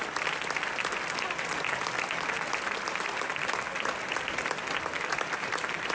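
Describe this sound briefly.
A large audience applauding in a concert hall: dense, steady clapping from many hands that carries on at an even level throughout.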